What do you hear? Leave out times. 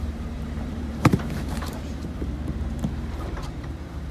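Jeep Wrangler's engine running low and steady as it crawls down a rocky trail.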